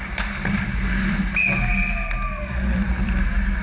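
A referee's whistle blowing once, a steady shrill note of about a second starting one and a half seconds in, stopping play at the hockey net. Around it a few sharp clacks of sticks and puck on the ice over the steady low rumble of the rink.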